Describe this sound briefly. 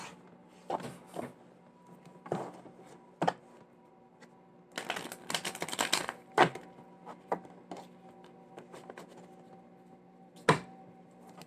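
A tarot deck being riffle-shuffled by hand.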